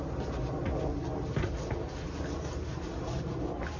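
A few light knocks and thuds over a quiet, steady low rumble, the loudest about one and a half seconds in: someone moving about in a sailboat cockpit.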